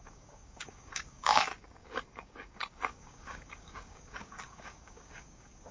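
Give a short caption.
A person eating chicken and rice: wet chewing, crunching and mouth smacks in irregular clicks.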